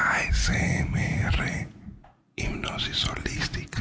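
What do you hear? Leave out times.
A man whispering in Spanish close to a microphone, in short phrases with brief pauses between them.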